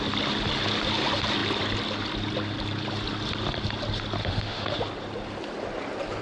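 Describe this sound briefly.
Sea water washing and trickling among shore rocks.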